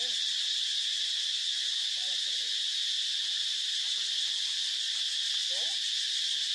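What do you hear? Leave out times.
Insects chirring in a steady, continuous high drone, with faint brief wavering sounds lower down now and then.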